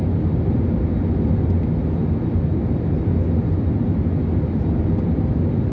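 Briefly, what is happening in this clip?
Jet airliner cabin noise heard inside the cabin by the wing: the turbofan engines and airflow make a steady low rumble with a faint hum, unchanging throughout, as the plane descends to land.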